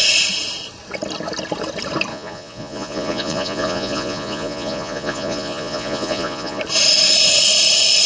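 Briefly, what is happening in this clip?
A scuba diver breathing through a regulator underwater.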